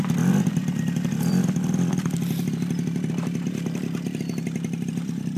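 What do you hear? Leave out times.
Engine of a small youth ATV running steadily.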